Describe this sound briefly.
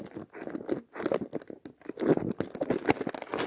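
Clear plastic minnow bag of water crinkling and rustling as a hand digs inside it for a bait minnow.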